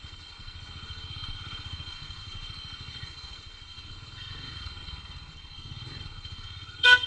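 Motorcycle engine running at a crawl, its firing pulses steady, with one short, loud beep of the horn about seven seconds in.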